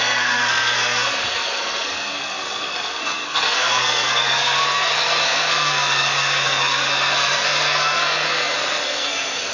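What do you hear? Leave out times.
Small electric saw with a concrete-cutting blade grinding through a concrete patio slab, running continuously with a whine that wavers as the load changes.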